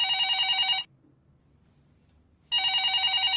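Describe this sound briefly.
Red desk telephone ringing with a fast trilling ring.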